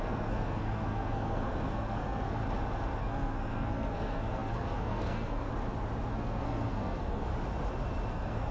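Motorcycle cruising at road speed: steady wind rush over the microphone with the engine's low drone underneath. The sound drops out for an instant near the end.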